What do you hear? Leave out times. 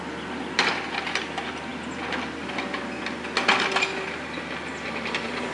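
Kubota KX91-2 mini excavator's diesel engine running steadily under work.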